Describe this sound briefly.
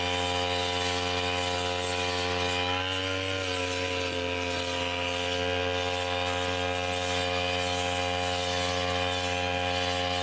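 Backpack brush cutter running at steady high revs while cutting tall, wet grass.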